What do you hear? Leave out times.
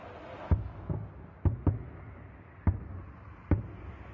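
Aerial fireworks shells bursting overhead.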